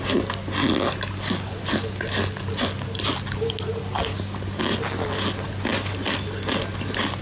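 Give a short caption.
Dry chunks of white starch crunching.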